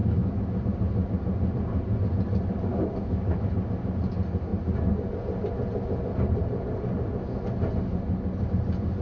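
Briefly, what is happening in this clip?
Meitetsu Panorama Car electric train running on the rails.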